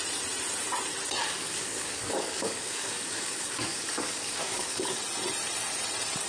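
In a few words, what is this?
stir-frying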